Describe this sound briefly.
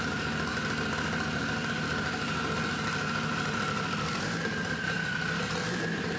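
Mitsubishi Lancer Evolution VIII's freshly rebuilt turbocharged 4G63 four-cylinder idling steadily, with a steady high whine over the idle.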